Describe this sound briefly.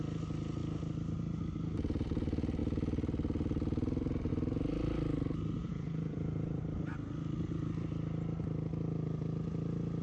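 Dirt bike engine running steadily.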